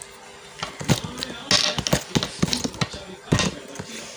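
Plastic pieces of a 3x3 puzzle cube clicking and knocking together as edge pieces are fitted into the partly assembled cube: a series of short sharp clicks, the loudest about three and a half seconds in.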